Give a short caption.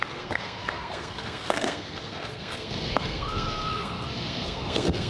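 Bullpen ambience of indistinct voices and chatter, with a few sharp pops of pitches hitting a catcher's mitt.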